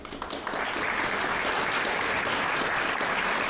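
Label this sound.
applause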